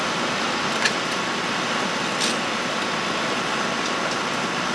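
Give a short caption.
Steady drone of engines running at a vehicle extrication scene.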